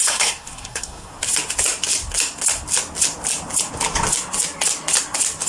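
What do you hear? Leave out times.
A tarot deck being shuffled in the hands.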